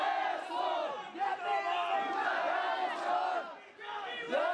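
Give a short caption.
A crowd of protesters shouting together, many loud voices overlapping.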